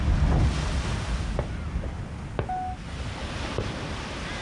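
Wind buffeting the microphone over a low rumble of surf, with three sharp, distant pops of fireworks about a second apart and a brief steady beep near the middle.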